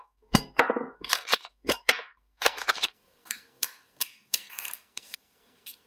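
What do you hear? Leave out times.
Cardboard box of magnet balls being opened and handled, with rustling and sharp clicks.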